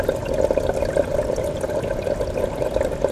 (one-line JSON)
{"title": "Trehörningsjö, Bäck - Bubbling brook", "date": "2010-07-18 18:16:00", "description": "A small bubbling brook beside the small road bridge.The recording was taking place during the soundwalk on the World Listening Day, 18th july 2010 - Ljudvandring i Trehörningsjö.", "latitude": "63.69", "longitude": "18.86", "altitude": "160", "timezone": "Europe/Stockholm"}